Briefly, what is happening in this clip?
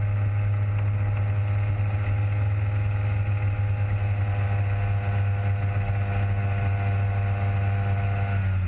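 Rotax 503 two-stroke twin of a Hy-Tek Hurricane 103 ultralight with its three-blade Warp Drive propeller, running steadily at power as the aircraft rolls along the ground.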